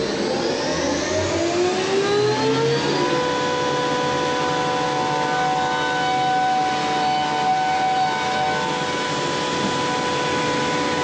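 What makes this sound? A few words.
milling machine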